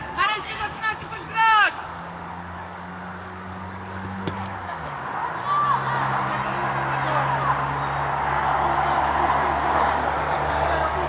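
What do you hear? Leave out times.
Shouting voices at a youth football match.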